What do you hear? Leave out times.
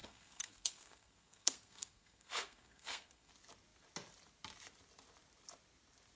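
Hands squishing, stretching and pressing homemade blue glitter slime, giving a run of faint, irregular sticky clicks and small pops. The slime is slightly sticky, made with less activator than the recipe calls for.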